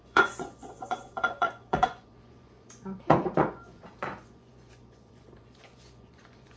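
Quick clinks and taps of a small glass bowl against the stainless steel bowl of a stand mixer as sugar is knocked out of it, followed by a few knocks as the glass bowl is set down on a wooden table.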